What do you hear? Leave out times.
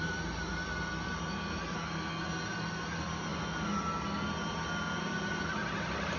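LG Hom-Bot Square robot vacuum running on carpet: a steady motor hum under a wavering whine.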